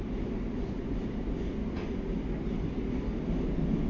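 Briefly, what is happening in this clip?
Moscow Metro 81-760A/761A "Oka" train running between stations, heard from inside the car: a steady, loud rumble of the car and its wheels on the rails, with a faint whine above it.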